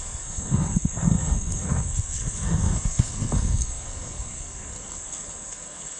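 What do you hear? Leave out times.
Rumbling handling noise on the camera microphone as the rod and reel are worked.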